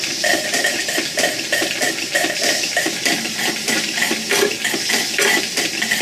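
Model steam plant with a Cotswold Heritage Cyclops engine and a beam engine running together on live steam: a steady, rapid metallic clicking and clatter from the moving parts, over a steam hiss.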